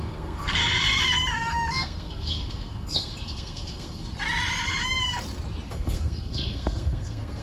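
A cat meowing at a bird or insect it is watching: two drawn-out, wavering meows, one about a second in and another about four and a half seconds in, with faint short high chirps in between.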